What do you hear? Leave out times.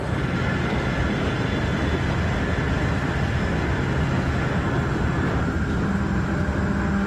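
Steady loud machinery noise from a cargo aircraft and its ground equipment during unloading, with a constant high whine over a low hum.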